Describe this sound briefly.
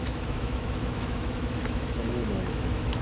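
A steady machine drone carrying a couple of constant low tones.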